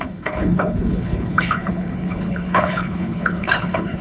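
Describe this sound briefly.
Milk running from a buffet milk dispenser's tap into a drinking glass.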